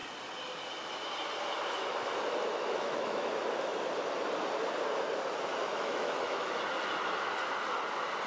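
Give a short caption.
Freight train of loaded flat wagons rolling past on the rails, giving a steady wheel-on-rail rumble.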